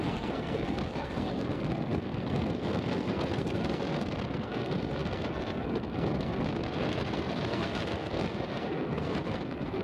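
Steady roar of a Bombardier CRJ-440's twin rear-mounted General Electric CF34 turbofans as it touches down and rolls out along the runway, mixed with wind rumbling on the microphone.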